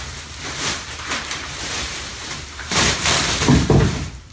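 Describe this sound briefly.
Bubble wrap and plastic sheeting rustling and crinkling as they are pulled off, with a run of sharp crackles.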